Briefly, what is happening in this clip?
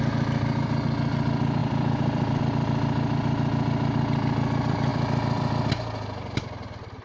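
Riding lawn mower engine running.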